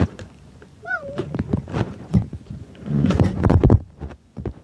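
A hand and fingers rubbing and knocking against the phone right at its microphone: a run of clicks and knocks, with a loud scraping rustle from about three to four seconds in. A short, high wavering tone sounds about a second in.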